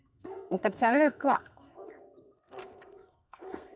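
A dog's short, high, wavering cries, a cluster of them about half a second to one and a half seconds in, followed by softer scattered noises.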